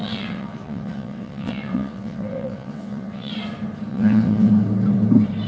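A cat meowing: three short, high mews about a second and a half apart, over a steady low hum that grows louder near the end.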